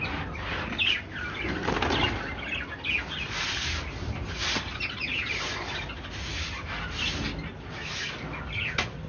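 Broom sweeping a concrete floor: a run of short scratchy swishing strokes, about one and a half a second. A few faint chirps from caged birds come through.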